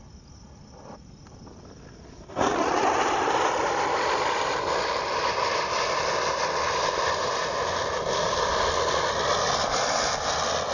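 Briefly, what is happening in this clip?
Asoka Mori Chakkar ground-spinner firework (chakri).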